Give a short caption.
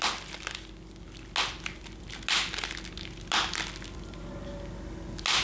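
Bubble wrap being handled and torn open.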